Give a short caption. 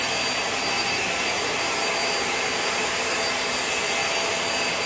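Hoover React Powered Reach Premier cordless stick vacuum running steadily as it is pushed across a hard floor: an even rush of air with a steady high whine from the motor.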